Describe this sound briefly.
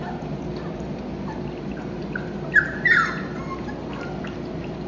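Four-week-old Australian Labradoodle puppies whimpering and yipping in short, high squeaks.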